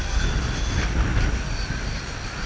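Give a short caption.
Electric RC race cars with brushless motors whining faintly as they run laps, the whine coming and going, over a low rumble that swells and fades.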